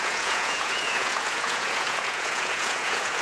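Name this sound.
audience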